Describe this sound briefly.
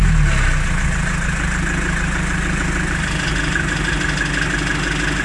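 Mercedes T1 208D van's diesel engine idling through a new budget aftermarket exhaust.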